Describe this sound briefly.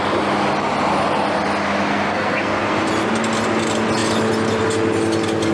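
Heavy diesel demolition excavators running steadily.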